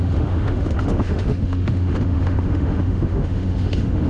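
Fishing boat's engine droning steadily at a low pitch, with wind buffeting the microphone and a few light knocks of handling on deck.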